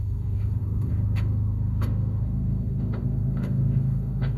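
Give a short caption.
Yanmar SA324 compact tractor's three-cylinder diesel engine idling steadily.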